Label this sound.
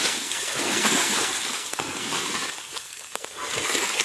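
water splashing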